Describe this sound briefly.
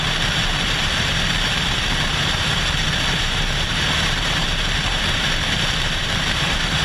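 Cessna 172SP's four-cylinder Lycoming engine and propeller running steadily in cruise flight, with wind rushing over the camera mounted outside the airframe. It is an even, unchanging drone.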